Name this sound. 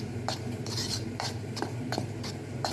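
spoon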